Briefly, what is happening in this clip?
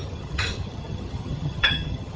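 Cups and tableware clinking.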